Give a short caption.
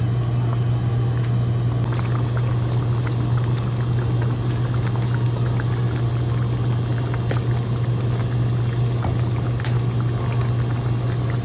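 Thick meat sauce simmering in a frying pan while a plastic spoon stirs it, with a couple of sharp clicks of the spoon. A steady low hum runs underneath throughout.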